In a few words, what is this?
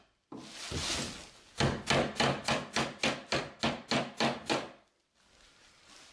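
hammer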